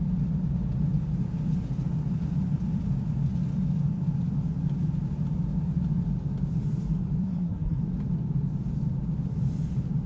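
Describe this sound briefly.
Car driving on a paved country road.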